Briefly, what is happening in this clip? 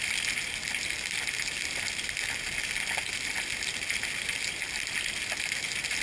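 Underwater ambience heard from below the surface: a steady crackle of many small clicks.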